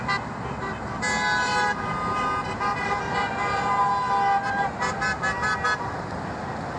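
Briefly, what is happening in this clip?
Car horns honking over and over, several at once, in quick toots and longer held blasts, over the steady noise of passing road traffic.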